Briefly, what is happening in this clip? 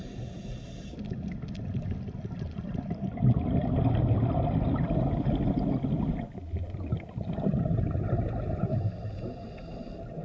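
Scuba divers breathing through their regulators underwater.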